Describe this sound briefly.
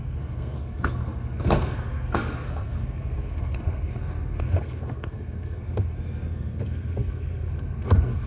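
Scattered clicks and knocks of car interior trim parts being worked loose, over a steady low hum.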